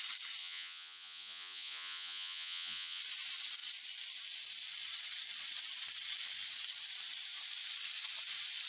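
Marinated chicken fillets sizzling in butter on a ridged grill pan, a steady frying hiss, as they are turned over with tongs partway through cooking.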